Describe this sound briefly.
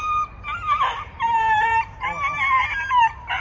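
A pit bull squealing in a string of high-pitched cries, as if hurt after a scuffle with another dog, which the owner takes for play-acting: the other dog hardly touched her.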